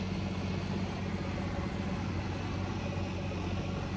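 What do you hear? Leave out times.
John Deere 5105 tractor's three-cylinder diesel engine running at a steady speed.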